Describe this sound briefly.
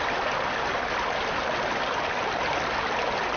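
Small waterfall pouring steadily into a stream, an even rush of falling water.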